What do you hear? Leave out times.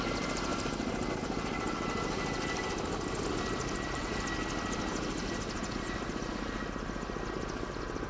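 A firefighting helicopter's rotor and engine running steadily.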